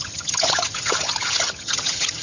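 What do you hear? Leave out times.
Dry sand-cement crumbled by hand and dropped into a bucket of watery cement slurry: gritty crumbling with sloshing, splashing and trickling. It comes in four bouts separated by short pauses.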